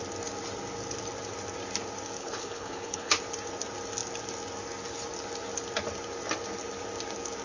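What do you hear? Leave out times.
Breaded cheese stick deep-frying in a pot of hot oil: steady sizzling and bubbling with scattered sharp crackles and pops.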